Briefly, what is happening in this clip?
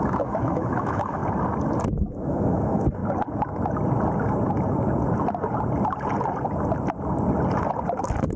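Fast river current rushing and gurgling around a partly submerged microphone, giving a dense, muffled, steady wash of water noise with a few brief dips.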